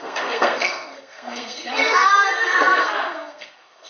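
Tableware being handled: glasses, spoons and ceramic bowls clinking in the first second, then a voice for about a second after the middle.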